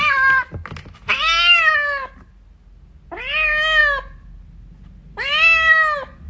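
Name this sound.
kitten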